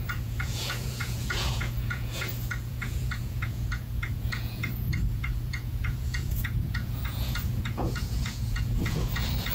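Seth Thomas Fieldston mantel clock's movement ticking, faint and even at about four ticks a second.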